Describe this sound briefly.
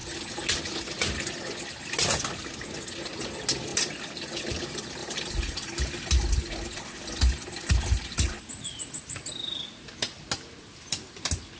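Water running and splashing, with scattered clicks and knocks throughout, as of something being handled in water.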